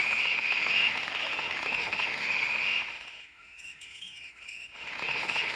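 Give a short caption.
A dense, steady chorus of high calls from the marsh, strongest in one narrow high band.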